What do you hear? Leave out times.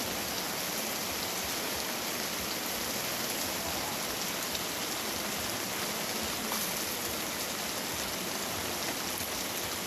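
Heavy downpour: a steady hiss of rain on wet pavement and fabric awnings, with runoff pouring off a roof edge.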